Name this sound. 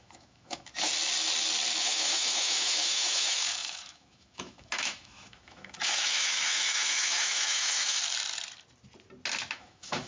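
electric ratchet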